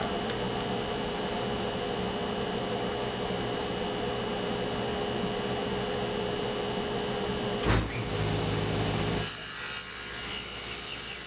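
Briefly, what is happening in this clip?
Table saw starting up and running steadily with a constant whine while walnut boards are fed through the blade, with a few sharp knocks along the way.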